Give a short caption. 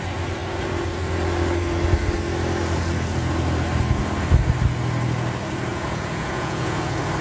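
Laden Mitsubishi Fuso dump truck's diesel engine pulling hard up a steep climb: a steady low drone that grows gradually louder as the truck nears.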